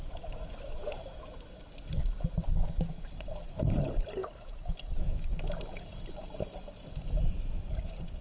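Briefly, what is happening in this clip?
Underwater sound picked up through a waterproof camera housing: muffled water movement in uneven low rumbling surges, with scattered clicks and taps.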